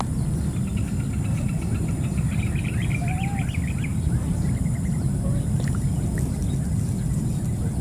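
Outdoor ambience: a steady low rumble with small birds chirping and trilling in the background, most busily from about a half to four seconds in.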